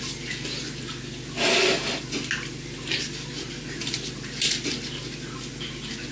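Silicone pastry brush dabbing beaten egg onto tortilla-wrap parcels on a parchment-lined baking tray: faint soft taps and wet dabs, with a short hiss near two seconds in, over a low steady hum.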